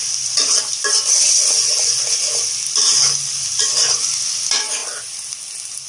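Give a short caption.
Beaten egg sizzling in hot oil in a wok while a metal spatula scrapes and knocks against the pan, scrambling it in quick irregular strokes.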